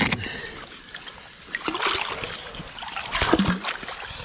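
Shallow rock-pool water splashing and sloshing as hands rummage through it, with a few sharper knocks and splashes near the start and again a little past the middle.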